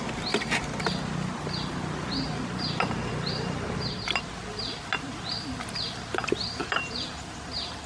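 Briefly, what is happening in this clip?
Metal ladle clinking against ceramic bowls and a metal tray while pickled limes are spooned from bowl to bowl: a dozen or so scattered sharp clinks.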